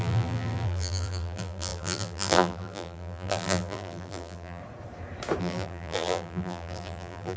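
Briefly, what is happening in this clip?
Scattered light clicks and taps of small plastic parts and wire leads being handled: a cordless drill's trigger switch and alligator-clip test leads.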